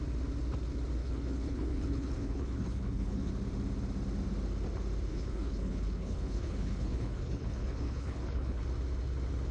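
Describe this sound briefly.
Motorcycle riding at road speed: a steady engine note under heavy road and wind noise.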